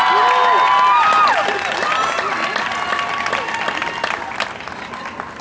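Crowd applauding and cheering, with held whoops in the first two seconds; the clapping then thins out and fades to a few scattered claps by the end.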